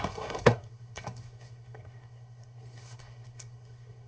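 A trading card being slid into a clear rigid plastic holder: a brief rustle of plastic ending in a sharp click about half a second in, then a few faint handling clicks, over a steady low electrical hum.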